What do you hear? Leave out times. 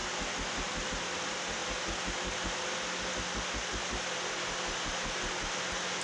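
Steady hiss of a wall-mounted air conditioner running.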